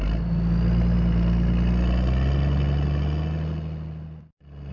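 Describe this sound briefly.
Fendt Vario 920 tractor's straight-piped diesel engine running steadily under way.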